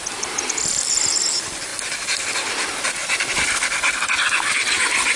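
Young German wirehaired pointer (Drahthaar) panting after running a hare track, quick repeated breaths that grow louder over the second half as the dog comes right up close.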